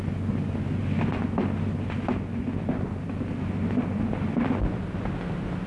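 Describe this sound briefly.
Steady low hum and hiss from an old optical film soundtrack.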